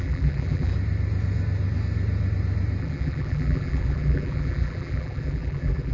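Freight train of covered hopper cars rolling slowly past: a steady low rumble with a faint, thin high squeal that drifts slightly lower in pitch.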